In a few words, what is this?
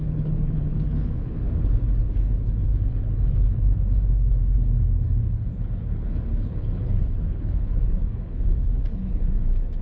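vehicle engine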